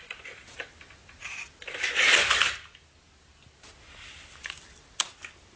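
Plastic toy dinosaur clicking and clattering on a wooden floor. About one and a half seconds in there is a loud, harsh burst of noise lasting nearly a second, and there is a single sharp click about four and a half seconds in.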